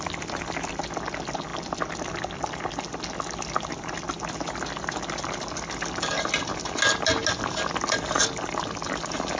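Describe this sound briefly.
Coconut-milk fish stew simmering in a pot, a steady bubbling hiss.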